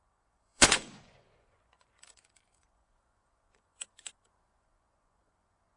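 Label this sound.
revolver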